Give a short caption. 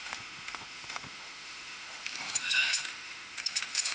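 Pipe wrench clinking against a steel fitting on a cooling-tower gearbox housing.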